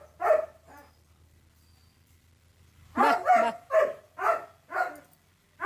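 German shepherd barking: a few quick barks, a pause of about two seconds, then a run of about seven barks roughly half a second apart.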